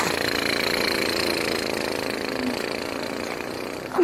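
A small motor running with a steady buzzing hum that starts abruptly and slowly fades. A short voice sound near the end.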